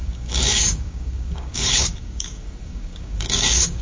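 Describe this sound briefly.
A small file rasping across the teeth of a Victorinox Hiker Swiss Army knife's saw blade held in a vise, sharpening the teeth.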